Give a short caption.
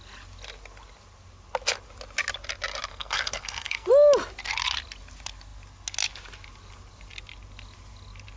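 Pearls clicking against one another and the shell as they are picked out of a pearl mussel's flesh and gathered in a palm, with wet squelching of the soft tissue.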